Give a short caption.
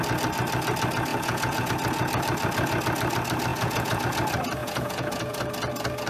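Electric sewing machine top-stitching through layered cotton fabric: a fast, even rattle of needle strokes over the motor's whine.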